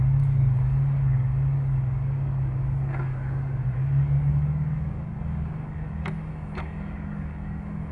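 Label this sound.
hum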